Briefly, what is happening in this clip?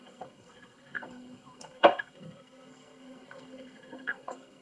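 Sharp single clicks from computer controls as moves are stepped through in chess software.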